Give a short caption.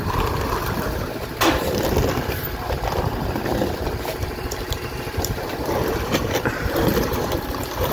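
Hand laminate roller being worked back and forth over a freshly glued fibreglass RV sidewall panel, an uneven rumbling that swells and fades with each pass.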